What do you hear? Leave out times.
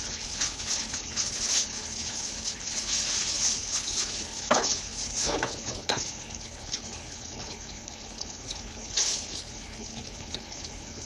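Chicken adobo simmering in an aluminium pot on an electric hot plate: a steady crackly sizzling and bubbling, with a faint hum underneath.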